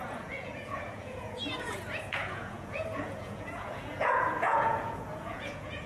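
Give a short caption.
A dog barking in short, sharp barks.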